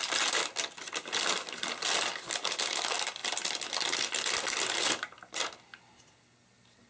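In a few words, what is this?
metallic wrapping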